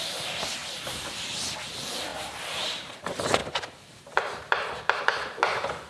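Board duster rubbing across a chalkboard, a steady scrubbing for about three seconds, then short scratches and taps of chalk writing on the board.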